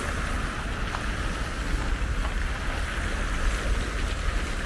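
Steady street noise of traffic on the road alongside, with wind buffeting the microphone as a deep rumble.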